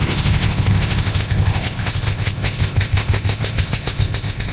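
Sawmill band saw machine running steadily, a low rumble with a fast, even pulsing that becomes stronger about two seconds in, as the log is brought up to the blade.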